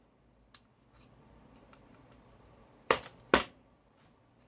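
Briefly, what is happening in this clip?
Hammer blows on a steel punch, knocking fasteners out of the housing of an old LG wall-fan motor.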